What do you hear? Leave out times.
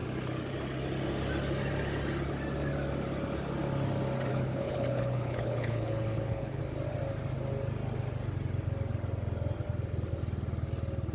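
Motor scooter engine running steadily while riding.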